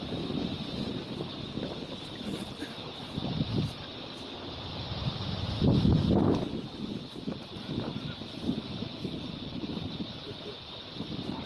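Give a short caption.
Outdoor ambience with a steady hiss of wind and faint, indistinct voices, broken by a few knocks and clicks.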